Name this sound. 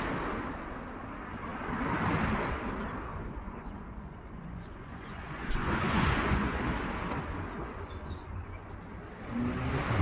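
outdoor ambience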